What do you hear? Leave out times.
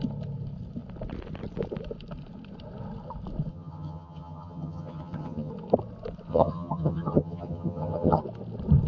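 Muffled underwater sound from a camera held below the surface: low gurgling water noise with a steady low hum and many scattered sharp clicks and pops.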